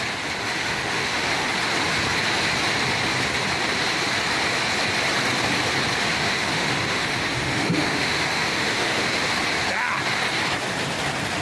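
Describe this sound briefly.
Torrential rain pouring down in a steady, very loud hiss: a monsoon-like downpour.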